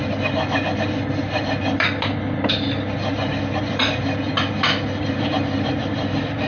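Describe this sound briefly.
Sliced garlic sizzling in oil in a wok, stirred with wooden chopsticks that click and scrape against the pan.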